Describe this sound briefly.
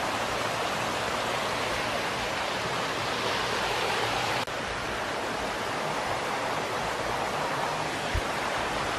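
A river rushing steadily.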